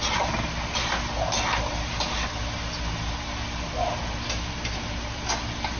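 Metal spatula knocking and scraping against a wok as food is stirred: a few irregular sharp clicks over a steady low hum.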